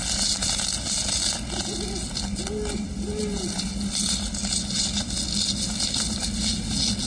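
Owl hooting softly in a few short, arched calls, over intermittent crackling and rustling clicks.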